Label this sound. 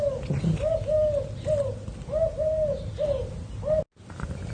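dove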